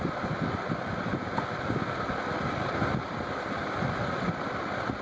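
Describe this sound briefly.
Steady background mechanical noise, a low rumble with a hiss over it and no distinct knocks or clicks.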